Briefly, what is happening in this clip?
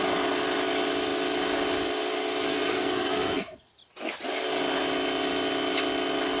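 Pressure washer running steadily: the motor and pump hum, and water spray hisses from the wand against wooden fence boards.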